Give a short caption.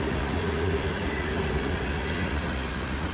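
Freight cars of a CSX manifest train, tank cars and covered hoppers, rolling past with the steady rumble of steel wheels on rail and a clickety-clack over the rail joints.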